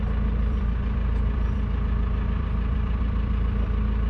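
Sellick S80 off-road forklift's engine running steadily, heard from inside the cab while it carries a full apple bin on its forks.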